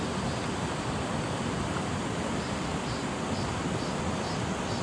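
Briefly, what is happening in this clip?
Steady rushing of a flowing river.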